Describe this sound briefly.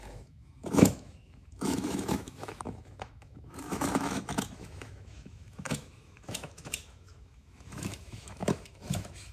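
Utility knife slicing through stair carpet backing in short strokes, giving rasping tearing sounds.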